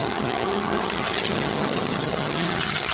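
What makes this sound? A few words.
drift car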